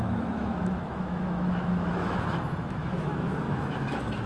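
Steady engine hum and road noise heard from inside a moving city bus, with a constant low drone.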